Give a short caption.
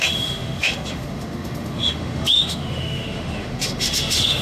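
Pet parrot giving short, sharp chirps and squawks, scattered through the span with a few loud peaks, some running on into brief high whistles. A steady low hum sits underneath.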